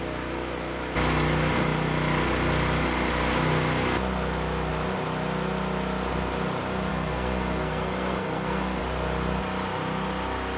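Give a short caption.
Two small single-cylinder gasoline engines running steadily side by side with the oil drained from their crankcases.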